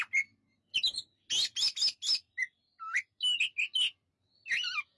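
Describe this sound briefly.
Oriental magpie-robin (kacer) singing in short, loud phrases: harsh rasping notes alternate with clear whistled slurs, several of them falling whistles.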